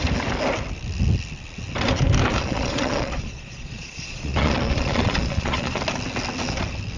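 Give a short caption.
FPV racing drone's motors and propellers whining, rising and falling with the throttle in repeated surges, over wind rushing across the microphone.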